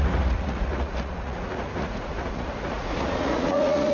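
A deep, wind-like rumble that eases off after the start and swells a little again near the end, where a steady tone comes in.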